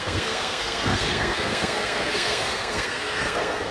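Steady outdoor street ambience, a continuous noise bed of distant traffic, with faint voices of people standing close by.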